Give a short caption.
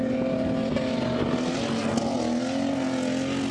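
SUV engine held at high revs as it drives across sand dunes. The pitch stays steady.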